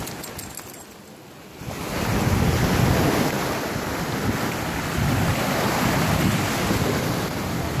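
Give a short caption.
Small surf waves washing up on a sandy beach, with wind buffeting the phone's microphone in a loud, rumbling rush.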